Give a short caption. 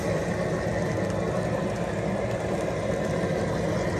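Crappie frying in a pot of hot grease: a steady sizzle over a low, steady rumble.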